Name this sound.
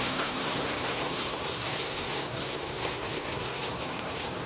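food preparation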